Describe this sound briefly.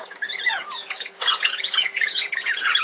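High-pitched, squeaky chatter of voices from fast-forwarded audio. Speech sped up into a chipmunk-like jabber with quick, darting pitch swoops and no normal low voice sound.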